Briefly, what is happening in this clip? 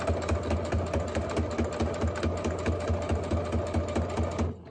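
Computerized sewing machine running a straight stitch through fabric, a fast, even needle rhythm.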